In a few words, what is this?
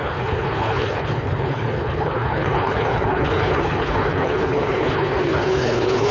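race cars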